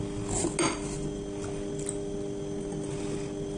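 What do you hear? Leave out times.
Chunks of peeled cassava being put one by one into a saucepan of water, giving irregular knocks and clatters against the pot and a ceramic bowl.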